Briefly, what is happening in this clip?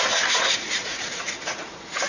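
Sandpaper rolled around a carbon tail boom, rubbing back and forth inside the wooden rear opening of a glider fuselage to sand it out to size. Quick repeated strokes.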